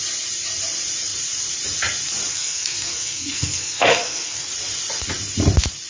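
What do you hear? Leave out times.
Cumin seeds sizzling in hot oil in a nonstick frying pan.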